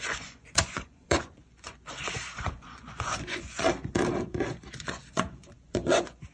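Paper sticker sheets and a clear plastic zip case being handled: irregular rustling of paper and plastic, broken by sharp taps and clicks as the sheets are stacked and squared.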